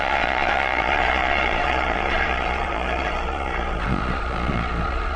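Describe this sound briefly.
Express passenger train on an electrified line rolling away after passing close by, its wheel and rail noise fading steadily as it recedes.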